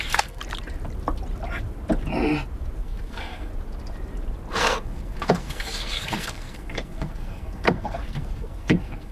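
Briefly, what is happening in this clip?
Water slapping and splashing against the hull of a small boat, with scattered sharp knocks, over a low steady rumble.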